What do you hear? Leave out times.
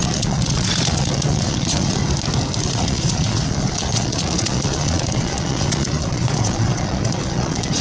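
Dry brushwood bonfire burning, with frequent irregular sharp crackles and pops over a steady rush of flame.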